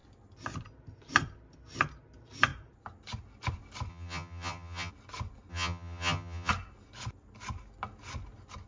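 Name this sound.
knife chopping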